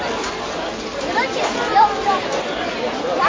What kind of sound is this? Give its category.
Soundscapes > Nature